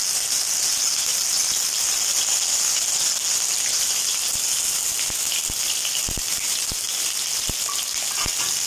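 Stuffed small eggplants sizzling as they are laid into hot sesame oil in a kadai: a steady frying hiss. A few light knocks come from about five to eight seconds in, as more eggplants are set down in the pan.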